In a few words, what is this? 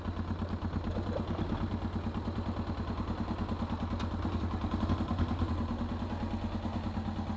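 motorcycle engine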